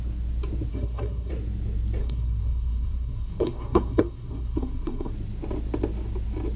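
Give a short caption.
Screwdriver turning small 6-32 flathead screws through a plastic landing-light lens into threaded inserts in a urethane housing.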